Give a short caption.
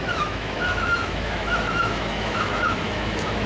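Intermodal double-stack freight train's well cars rolling past at speed: a steady rumble of wheels on rail.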